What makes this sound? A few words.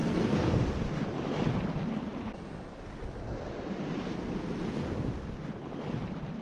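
waves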